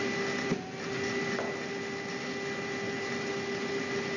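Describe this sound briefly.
Cricket bowling machine's spinning wheels whirring steadily.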